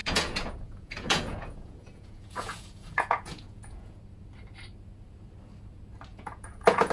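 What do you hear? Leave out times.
Scattered metallic clinks and clanks of a steel workpiece and tooling being handled and set in a hand-operated fly press to stamp a touch mark.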